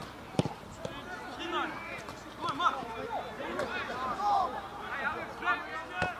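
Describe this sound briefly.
Outdoor amateur football match.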